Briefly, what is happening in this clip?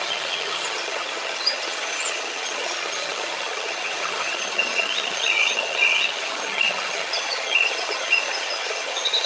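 Small forest stream rushing steadily over rocks, thin-sounding with its low end filtered out.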